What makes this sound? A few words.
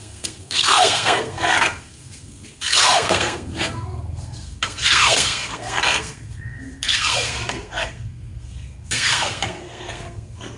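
spoon stirring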